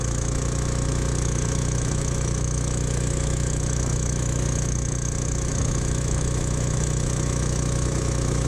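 Briggs & Stratton 5 HP single-cylinder go-kart engine running at a steady, even speed as the kart drives along.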